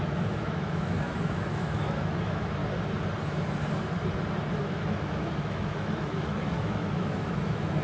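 Steady engine-like drone of radio-controlled model construction machines running, over the background noise of an indoor hall.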